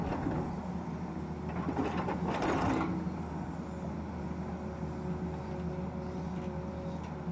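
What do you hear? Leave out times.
Tata Hitachi hydraulic excavator working: its diesel engine and hydraulics run steadily, with a whine that comes and goes as the boom and bucket move. The bucket digs into rocky soil.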